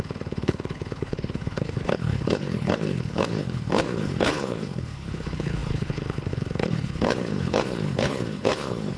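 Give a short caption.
2014 Kawasaki KX250F's single-cylinder four-stroke engine through an FMF Factory 4.1 RCT slip-on exhaust, just started.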